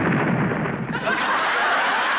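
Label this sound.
audience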